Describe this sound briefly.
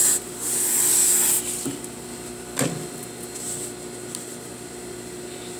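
Hands rubbing and smoothing fabric flat on a work table: a short rustle.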